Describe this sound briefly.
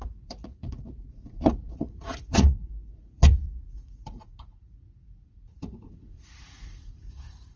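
Pliers gripping and pulling a plastic trim clip out of its hole in a VW Golf Mk5's metal tailgate frame: a run of sharp clicks and knocks of metal and plastic.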